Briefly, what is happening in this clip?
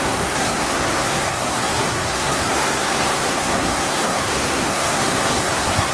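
Cascade fountain's vertical and arching water jets splashing down into the basin: a steady rush of falling water.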